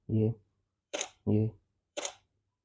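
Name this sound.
camera shutter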